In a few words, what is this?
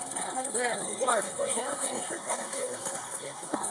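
horse hoofbeats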